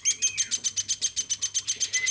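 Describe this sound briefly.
Hand-raised woodpecker chick calling without pause: a high, fast-pulsing trill.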